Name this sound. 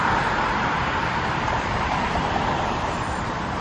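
traffic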